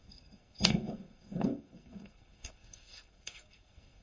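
A few sharp clicks and soft knocks of metal paintball-marker parts being handled as the freshly O-ringed assembly is pushed into the marker body, the loudest about a second in, then a few small ticks.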